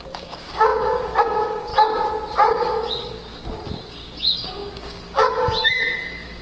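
A dog barking: four barks in quick succession from about half a second in, then one more a few seconds later.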